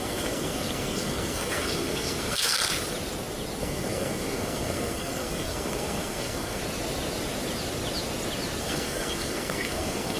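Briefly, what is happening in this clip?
Steady outdoor background hiss with faint high chirps, typical of distant birds, scattered throughout.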